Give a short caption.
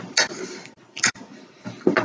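Hands tapping and slapping against each other while signing, an irregular run of short, sharp clicks and taps with quiet gaps between them.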